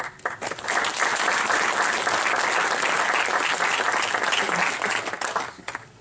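Audience applause: a few scattered claps that swell into steady clapping from the whole room, then die away with a last few claps near the end.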